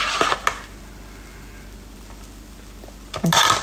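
Metal spoon scraping and clicking in a round cake tin of airy whipped bird's-milk cake mixture: a short bout right at the start and a louder one near the end.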